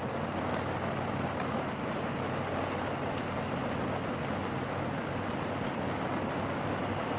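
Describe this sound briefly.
Harley-Davidson Fat Boy V-twin running steadily at cruising speed, mixed with wind and road noise.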